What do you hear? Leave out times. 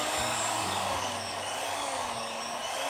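Electric hand mixer with spiral dough hooks running steadily in stiff bread dough in a stainless steel bowl.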